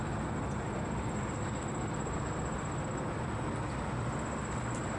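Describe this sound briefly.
Towboat's diesel engines droning steadily as it pushes a loaded sand barge, with a low hum.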